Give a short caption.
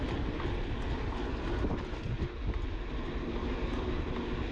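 Wind rushing over the microphone of a bike-mounted action camera on a mountain bike ridden at speed, with a steady droning hum from the tyres rolling underneath.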